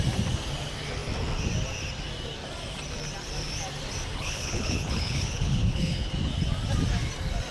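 High whine of M-chassis electric RC cars with 21.5-turn brushless motors lapping the track. It comes and goes in stretches as the cars pass, over a low rumble.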